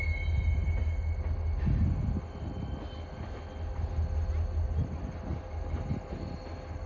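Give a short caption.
Freight cars rolling down a rail yard hump at a distance: a steady low rumble.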